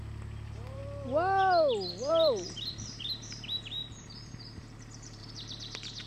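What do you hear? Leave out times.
Kubota RTV utility vehicle's diesel engine idling low.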